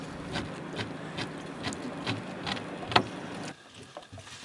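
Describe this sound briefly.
A knife tapping repeatedly on a plastic cutting board as raw Arctic char fillets are scored, many sharp taps over a steady low hum.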